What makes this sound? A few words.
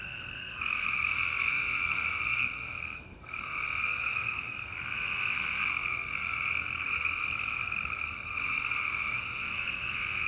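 animal chorus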